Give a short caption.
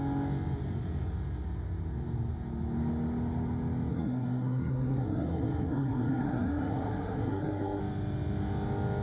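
Porsche 911 (997) Carrera S's flat-six engine under hard driving, its revs climbing and falling again and again.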